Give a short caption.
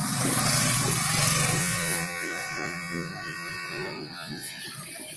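Road traffic passing close by.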